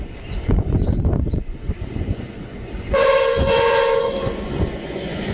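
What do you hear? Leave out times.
Train passing along the line over the bridge, its wheels clattering and rumbling loudly.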